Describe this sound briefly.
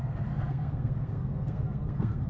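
Vehicle engine running steadily while driving: a continuous low drone with a fine, fast throb.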